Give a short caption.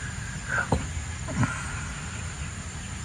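Morning countryside ambience: scattered bird chirps over a steady high-pitched insect drone and a low rumble.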